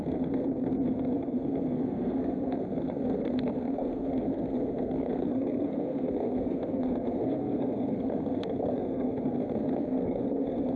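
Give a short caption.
Steady rushing noise of riding a bicycle: wind and tyre noise on the road, with a few short ticks now and then.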